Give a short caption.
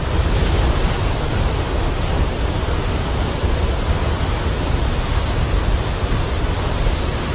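Waterfall water crashing and rushing, a steady, dense noise heaviest in the low end that stays even throughout.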